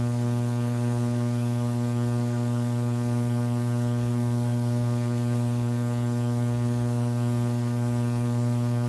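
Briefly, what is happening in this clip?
Steady electrical mains hum with a stack of overtones on the audio feed, unchanging throughout, over a faint hiss.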